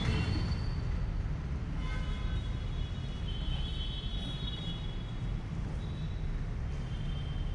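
Steady low rumble of road traffic, with faint held tones above it from about two seconds in.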